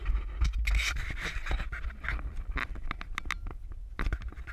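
Close handling noise on a head-mounted action camera: scrapes, rustles and sharp clicks over a low rumble, with a cluster of clicks a little past halfway and another near the end.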